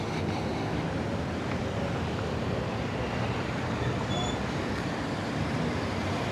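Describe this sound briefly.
Street traffic noise along a downtown road.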